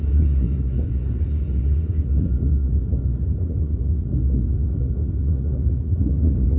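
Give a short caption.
Steady low rumble of a KTX-Sancheon train running, heard from inside the passenger cabin.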